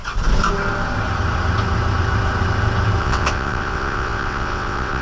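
John Deere 310SG backhoe's diesel engine running, heard from inside the cab. A few clicks and a sharp knock come about half a second in, after which a steady whine joins the engine note. The low rumble eases about two-thirds of the way through.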